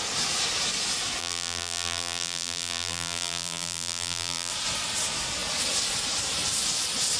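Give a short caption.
Steam locomotive letting off steam: a loud, steady hiss that comes in suddenly and holds without a break.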